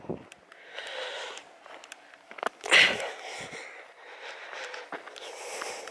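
A hiker breathing hard and puffing close to the microphone while walking uphill, with a loud exhale about three seconds in.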